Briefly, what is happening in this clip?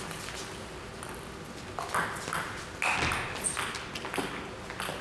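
Table tennis ball clicking off bats and table in a quick rally.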